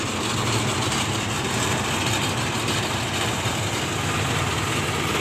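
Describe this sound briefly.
Small engine-driven rice thresher (bolhot) running steadily as rice stalks are fed into its drum.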